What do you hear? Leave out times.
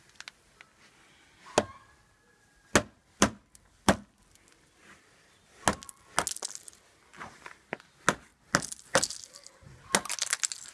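Ice being cracked and knocked off a frozen motorcycle's front fender and wheel with metal pliers: a run of sharp cracks and clinks, with bursts of crunching, shattering ice in between.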